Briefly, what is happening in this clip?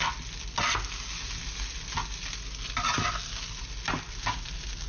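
Metal spatula scraping and tapping against a frying pan while stirring fried rice, over a steady sizzle of frying.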